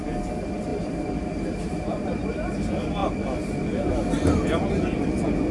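Metro train running along the platform, heard from inside the car: a steady rumble of the wheels with a thin, steady high whine, growing a little louder near the end as the train picks up speed.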